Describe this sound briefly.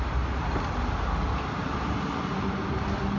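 Hong Kong double-deck electric tram running along street track: a steady rumble of steel wheels on the rails with the faint whine of its electric motors and occasional short ticks.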